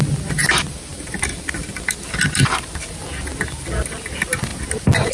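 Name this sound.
hand tools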